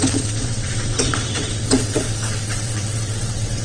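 Hot ghee tempering of garlic, chillies and spices sizzling in a pan, with a few light clicks of a spoon stirring in the first couple of seconds. Red chilli powder has just gone into the hot ghee, off the flame.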